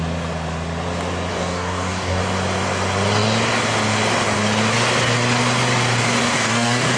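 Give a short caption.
Land Rover Discovery TD5's tuned five-cylinder turbodiesel held at high revs as it churns through deep mud, with mud and water splashing.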